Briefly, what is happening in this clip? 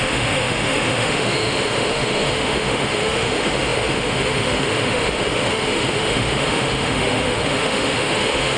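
Folland Gnat's Bristol Siddeley Orpheus turbojet running, heard from inside the cockpit together with rushing air: a loud, steady noise through takeoff and climb-out.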